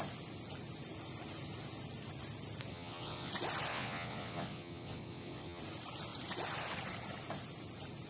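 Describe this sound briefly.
Steady, high-pitched buzz of insects in the island's trees.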